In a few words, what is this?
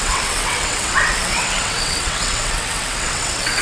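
rooster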